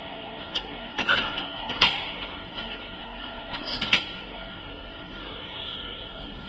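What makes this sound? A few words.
loading dock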